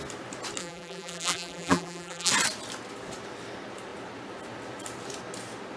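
A trading-card pack wrapper being torn open by hand: a short rip about one and a half seconds in, a sharp click just before two seconds, and a longer rip around two and a half seconds, the loudest sound. Faint crinkles and ticks of handling follow.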